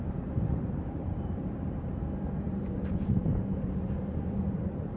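A nearby engine running steadily, a low drone with a steady hum, with a couple of short hissing noises about two and a half seconds in.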